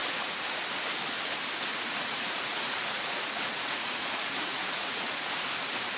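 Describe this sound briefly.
Small waterfall pouring over a rock face, heard close up as a steady, dense hiss of falling and splashing water.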